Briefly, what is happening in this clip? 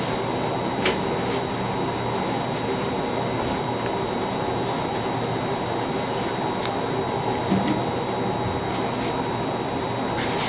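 A steady mechanical drone with a low hum throughout.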